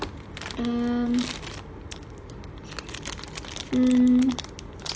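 Paper and cardboard packaging of a headphone box rustling and crinkling as it is handled, with crisp clicks and scrapes. Twice a person gives a short hummed "mm", the second about four seconds in and the loudest sound.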